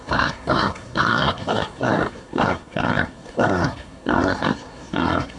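Pigs giving short, loud grunts in quick succession, about two a second.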